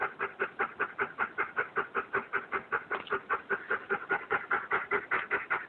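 German Shepherd panting fast and steadily after running, about five breaths a second, each breath with a squeaky, train-like rhythm.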